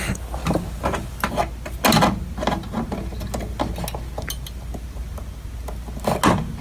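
Light clicks and rattles of wiring and sheet metal being handled inside an air fryer's open metal chassis, with two sharper knocks about two seconds in and near the end.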